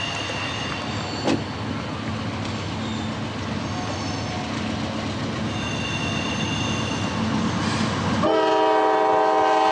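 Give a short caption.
Freight train of covered hopper cars rolling past close by, the wheels rumbling and clicking over the rail joints. After a cut the sound is quieter.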